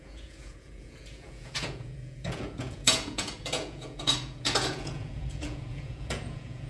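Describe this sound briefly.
Scattered clinks and clattering knocks, like tableware being handled, over a low steady hum.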